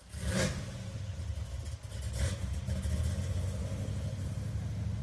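A car engine running close by with a deep, steady rumble, blipped briefly about half a second in and again about two and a half seconds in.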